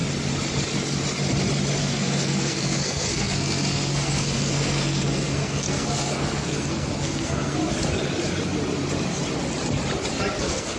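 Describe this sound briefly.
City street traffic: car engines running and cars passing.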